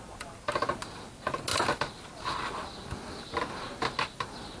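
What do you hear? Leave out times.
Hand-handling noises on a workbench: scattered clicks, knocks and rustles of plastic and test leads.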